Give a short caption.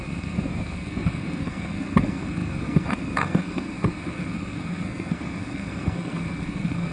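iRobot Roomba robot vacuum running on bare wooden floorboards: a steady, noisy whir of its motor and brushes, with scattered sharp clicks and knocks as it bumps into the walls.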